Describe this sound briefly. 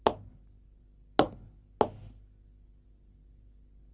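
Footsteps of hard-soled shoes.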